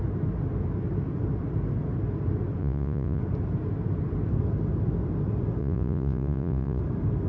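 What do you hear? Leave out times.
Steady in-flight cabin noise of an Airbus A220-300 airliner: a low, even rushing drone of airflow and its Pratt & Whitney geared turbofan engines.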